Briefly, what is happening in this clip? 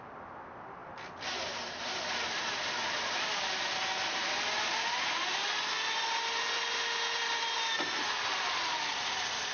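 Electric drill boring a hole through a go-kart's engine mounting plate.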